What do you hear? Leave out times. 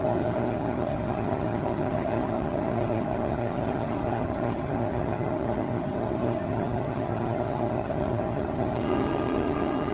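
Small diesel locomotive running along the track, heard from on board.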